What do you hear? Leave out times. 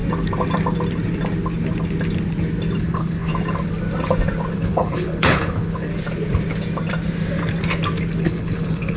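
Cooked ground beef and its grease being tipped from a pan into a plastic colander in a sink, with a spoon scraping and tapping against the pan, over a steady low hum.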